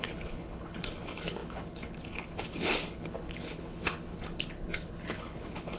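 Soft chewing and mouth sounds of people eating, with scattered small clicks and smacks and one brief louder noise about two and a half seconds in.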